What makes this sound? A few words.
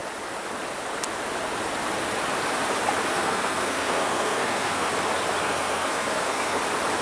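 stream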